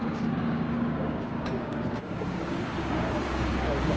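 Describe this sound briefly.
Race car engines running in the pit lane, rising and falling in pitch as they rev and pass.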